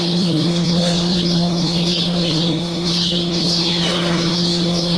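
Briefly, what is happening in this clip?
Small birds chirping again and again, short high chirps scattered throughout, over a steady low hum.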